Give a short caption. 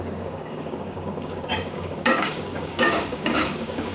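Onion masala frying in oil in a kadai, a steady faint sizzle.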